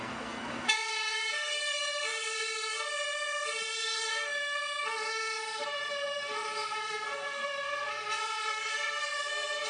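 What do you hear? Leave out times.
German fire engines' two-tone sirens, switching back and forth between a high and a low note, with two sirens sounding at once out of step, over diesel truck engines.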